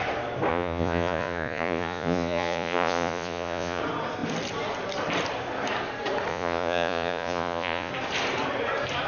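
Indistinct chatter of voices in a pool hall, with several sharp clicks of pool balls striking scattered through it.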